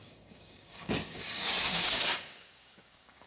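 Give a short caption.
Jorge Thunder Rocket firework.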